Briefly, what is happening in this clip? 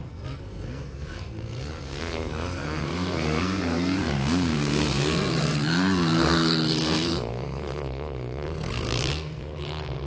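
Dirt bike engines revving, their pitch rising and falling as the throttle opens and closes.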